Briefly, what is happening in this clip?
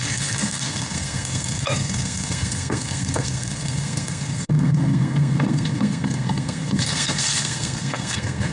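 Banana spring rolls frying in hot oil in a pan, sizzling steadily. Scattered sharp clicks and taps come from the spatula and tongs against the pan as the rolls are lifted out.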